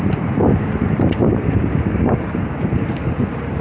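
Wind buffeting the phone's microphone in irregular gusts, over a steady low rumble of traffic on a busy road.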